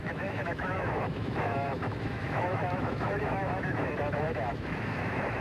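Thin, muffled radio voice transmissions from the splashdown recovery communications, with short bursts of speech cut off above the middle range, over a steady background hum and hiss.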